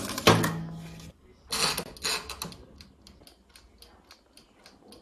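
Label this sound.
oven timer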